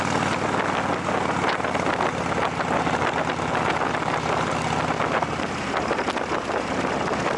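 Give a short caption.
Motorcycle engine running at cruising speed, a steady engine drone under heavy wind rush on the microphone.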